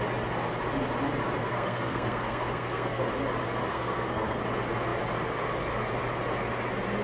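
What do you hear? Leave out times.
N scale model freight train rolling along the track with a steady whirring rattle of small wheels on rail.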